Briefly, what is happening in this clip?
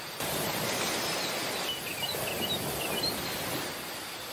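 Beach ambience.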